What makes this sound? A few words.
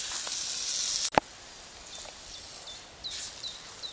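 sizzling meat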